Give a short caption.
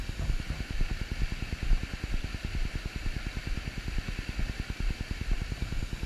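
Wind rumbling on the microphone of a body-worn camera and footsteps on a woodland path, over the steady rush of a small stream.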